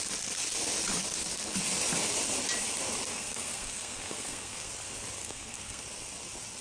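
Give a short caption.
Tomahawk ribeye steak sizzling and crackling as it sears directly over hot charcoal on a wire grill grate: the final high-heat sear of a reverse sear.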